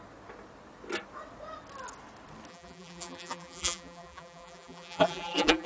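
A few sharp clicks and light knocks of handling, scattered at first, with a louder cluster of several clicks about five to five and a half seconds in.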